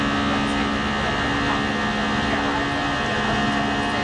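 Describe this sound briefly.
Airbus A319 cabin noise in flight: the steady drone of the jet engines and rushing airflow, with several steady humming tones.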